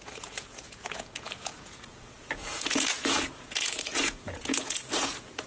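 White slime with small foam beads being squeezed and kneaded by hand, giving runs of sticky crackles and pops. They are quieter at first and come louder and thicker from about two and a half seconds in.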